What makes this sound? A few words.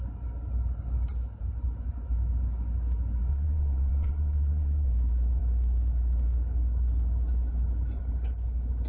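machinery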